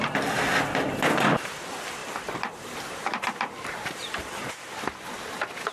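Irregular light clicks and knocks over a faint hiss that quietens about a second in.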